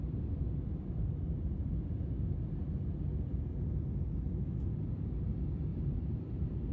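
Steady low roar of an airliner's jet engines and rushing airflow, heard inside the passenger cabin in flight.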